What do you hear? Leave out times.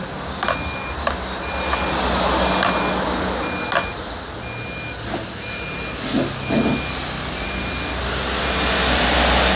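Road traffic passing several times, each vehicle swelling and fading.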